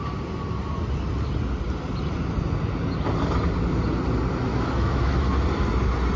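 2009 NABI 40-LFW diesel-electric hybrid transit bus pulling away and passing close by, its low drivetrain rumble growing loudest about four and a half to five and a half seconds in, over steady road traffic. A faint high whine fades out about half a second in.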